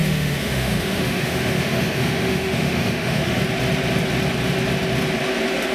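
Yamaha FZ-1 inline-four engine running hard on a chassis dyno through a GPR slip-on muffler, its rear wheel spinning the roller. The loud, steady engine note turns rougher and noisier about half a second in.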